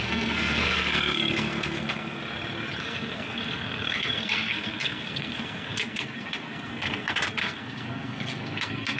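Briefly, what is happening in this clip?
Potato fries frying in a large wok of hot oil with a steady sizzle.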